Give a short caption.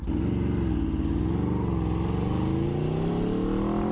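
Aprilia RSV4 1100 Factory's V4 engine through an SC Project SC1-R exhaust, heard from the rider's seat.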